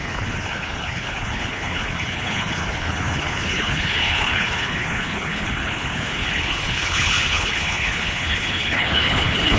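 Road traffic noise: a steady hum of engines and tyres with vehicles swelling past now and then, and a short high tone near the end.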